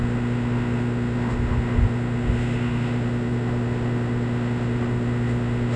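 A steady low hum with an even background hiss, unchanging throughout.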